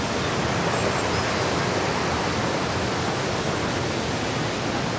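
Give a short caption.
Rushing water of a mountain stream and waterfall, a steady, even noise with no breaks.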